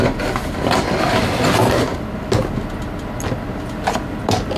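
Small cardboard boxes being handled and set on a tabletop: scattered light knocks and clicks, a brief rustle about two seconds in, and the sharpest knock about four and a half seconds in.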